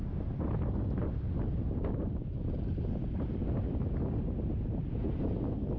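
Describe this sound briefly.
Wind buffeting the microphone in a steady low rumble.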